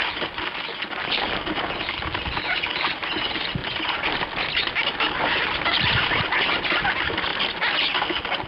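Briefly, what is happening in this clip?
A flock of common starlings, adults and brown juveniles together, calling continuously in a dense mass of chatter, with wings flapping now and then as birds land and take off.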